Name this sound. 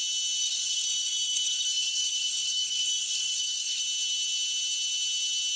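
lathe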